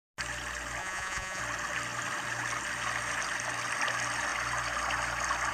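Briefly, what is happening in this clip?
Waterfall: a steady rush of falling water.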